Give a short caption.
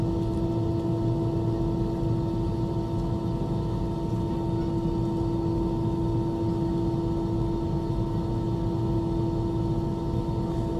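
Airbus A320's CFM56 turbofan engines idling, heard inside the cabin while the airliner holds still on the ground waiting for takeoff: a steady hum with one constant strong tone over a low rumble.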